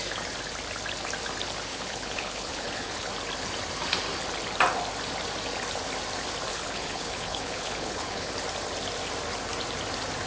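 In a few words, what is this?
frying food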